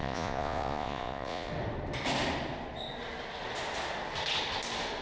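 Two sharp knocks or pops, one about two seconds in and a thinner, sharper click near the end, over steady indistinct background noise echoing in a large concrete underground hall.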